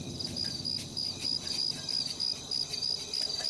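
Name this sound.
cricket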